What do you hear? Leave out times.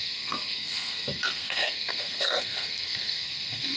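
Scattered clinks and scrapes of eating from dishes, over a steady high-pitched hiss.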